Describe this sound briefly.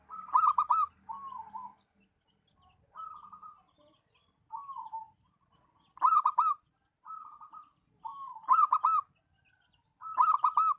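Zebra dove (perkutut) cooing.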